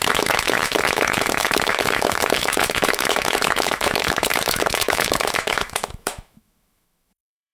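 Loud, dense, rapid crackling of many sharp pops in quick succession, cutting off abruptly about six and a half seconds in.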